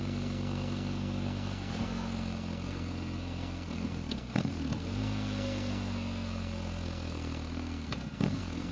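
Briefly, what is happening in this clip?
BMW R1250GS boxer-twin engine accelerating hard.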